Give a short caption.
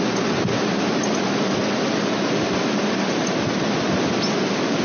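Steady hiss of wind outdoors.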